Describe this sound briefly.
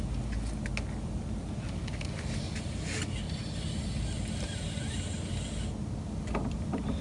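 Steady low hum and rumble of a small boat motor, most likely an electric trolling motor holding the boat while fishing.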